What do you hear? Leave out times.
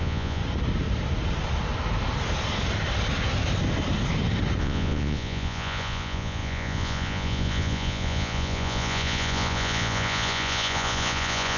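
Airbus A330-343's two Rolls-Royce Trent 772B-60 turbofans at high power on the takeoff run, a continuous jet roar with a deep rumble.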